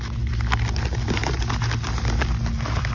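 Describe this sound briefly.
Kraft paper mailer being handled and opened, the paper crinkling with scattered sharp clicks, over a steady low rumble.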